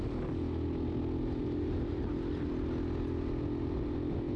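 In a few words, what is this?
kart engine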